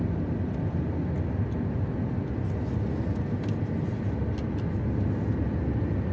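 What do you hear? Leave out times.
Steady low rumble of a car driving at highway speed, heard from inside the cabin: tyre and engine noise with no change in pace.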